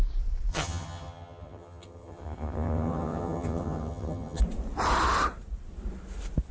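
A single shotgun shot about a second in, after which there is rustling through dry brush. Around five seconds in comes a louder, half-second rush of noise.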